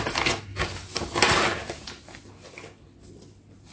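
Plastic packaging of a cross-stitch kit rustling and crinkling as it is opened, in short bursts that die away about two seconds in.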